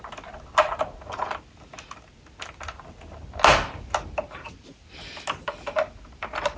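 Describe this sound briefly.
Plastic clamp bricks clicking and rattling as the assembled rear wing is pressed onto a brick-built model car.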